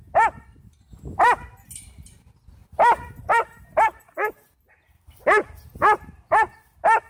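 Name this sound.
dog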